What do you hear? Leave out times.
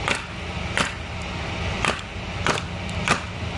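Mini hatchet chopping into wood.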